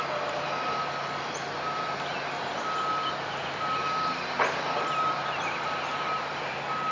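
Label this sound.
reversing alarm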